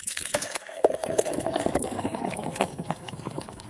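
Beer pouring into a glass: a splashing, bubbling stream that starts suddenly and dies away over the last second or so as the glass fills.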